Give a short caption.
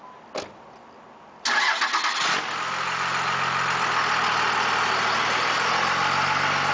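Nathan Airchime P5 five-chime train horn, running on compressed air, blown in a series of blasts.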